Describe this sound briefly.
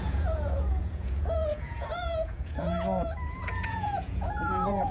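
Young puppy crying in distress.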